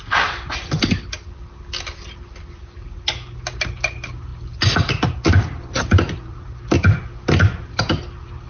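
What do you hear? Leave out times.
Metal fork beating thick, solid coconut cream, clicking against its container as it works the cream toward liquid. It starts as scattered taps.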